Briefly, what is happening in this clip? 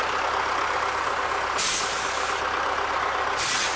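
Compressed-air blow gun hissing steadily as it blasts packed dirt out of a clogged radiator core.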